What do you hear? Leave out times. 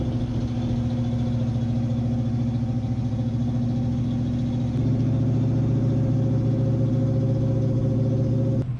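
1965 Ford Mustang fastback's engine idling steadily, cold-started after sitting about three months.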